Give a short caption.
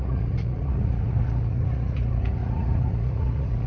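Engine of a charter fishing boat running at a steady low hum, with a few light clicks and knocks on deck.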